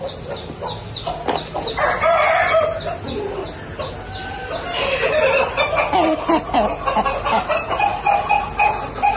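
Chickens in a poultry shed: a drawn-out rooster call about one and a half seconds in, then a busy run of short clucks from about five seconds on.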